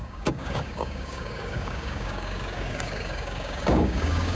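Car engine idling, a steady low hum, with a sharp click a little under half a second in and a loud thump about three and a half seconds in.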